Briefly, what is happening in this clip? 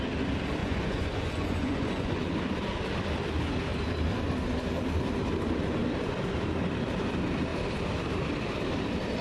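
Freight train's loaded open wagons rolling past at close range: a steady, loud rumble and clatter of wheels on rail.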